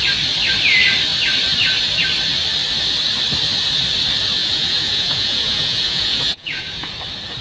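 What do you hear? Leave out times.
Steady high insect drone, typical of cicadas.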